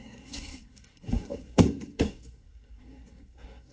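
Handling noise from a bolt-action rifle and its leather sling: three sharp knocks and clicks, about a second, a second and a half and two seconds in, between faint rustling.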